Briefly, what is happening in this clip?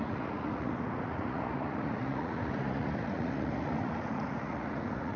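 Steady city street traffic.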